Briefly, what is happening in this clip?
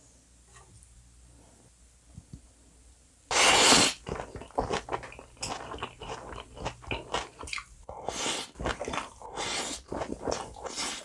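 Close-miked eating.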